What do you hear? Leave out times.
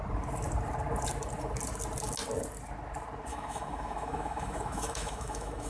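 Plastic fork and metal spoon scraping and tapping in a paperboard food tray while gathering spaghetti, giving scattered sharp clicks over a faint steady hum.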